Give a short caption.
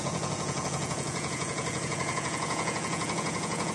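High-speed wire nail making machine running, with a fast, steady mechanical clatter.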